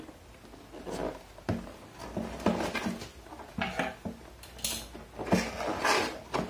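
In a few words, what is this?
cardboard box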